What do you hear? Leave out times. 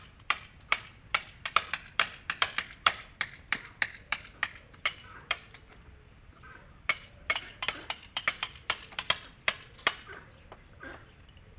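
Hammer striking a chisel to cut old mortar out of the joints of a stone wall.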